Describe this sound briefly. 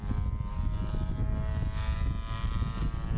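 Radio-controlled Seagull Harrier 3D model airplane in flight, its SC 108 engine and 14×8 propeller running continuously, the pitch rising and falling as it manoeuvres.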